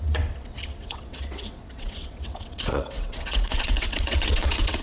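Crispy KFC fried chicken breading crackling and crunching as a piece is torn apart by hand close to the microphone, with scattered crackles at first and a dense run of rapid crackles in the last two seconds.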